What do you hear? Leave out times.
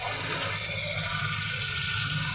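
Masala sizzling in a kadai while a spatula stirs in freshly added yogurt, scraping against the pan.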